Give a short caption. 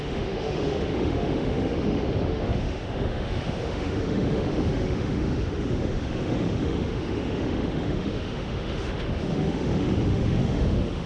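Ocean surf breaking and washing over shore rocks, mixed with wind buffeting the microphone: a steady, unbroken rush of noise.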